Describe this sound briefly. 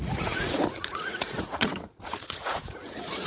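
FTX Kanyon RC crawler's electric motor and drivetrain whining, the pitch rising and falling over and over as the throttle is worked, with scattered clicks and scrapes from the truck working over rock and dry grass.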